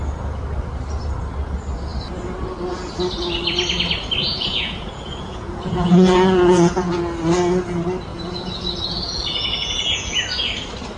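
A flying insect buzzing close by, a wavering hum that swells loudest a little past the middle, then fades. Quick high chirps sound twice in the background.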